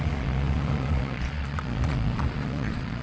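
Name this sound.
mechanical hum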